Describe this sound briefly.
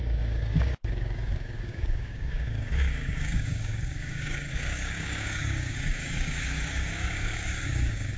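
Engine of a three-wheeled ATC running steadily as it is ridden.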